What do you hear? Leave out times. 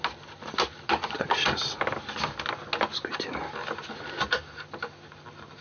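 Irregular sharp plastic clicks and taps as a perforated plastic mesh cover is pressed and snapped into place on a plastic terrarium lid.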